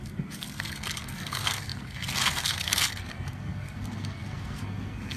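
Hands sorting through a heap of snails, shells clicking and rattling against each other, busiest in the middle and again near the end. A steady engine hum runs underneath.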